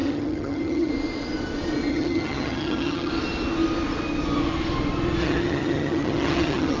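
A steady low drone with a rumble beneath it, and faint thin tones wavering above it.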